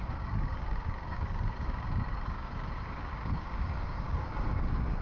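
Motorcycle running on the road: a steady low rumble of engine and road noise.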